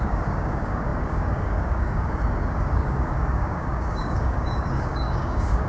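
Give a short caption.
Outdoor winter ambience: a steady background noise, with small birds giving short, high chirps now and then.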